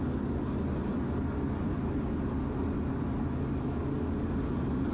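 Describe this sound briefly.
Engines of dirt Super Late Model race cars and the pace truck running steadily at pace-lap speed.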